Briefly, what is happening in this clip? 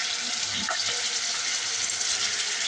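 Wooden spoon scraping raw chicken gizzards out of a plastic bowl into a pot, with about five sharp knocks of the spoon against the bowl and pot, the first the loudest. Under them the pot of onions and water sizzles steadily, growing a little louder.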